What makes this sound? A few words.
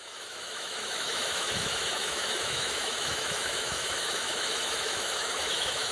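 weir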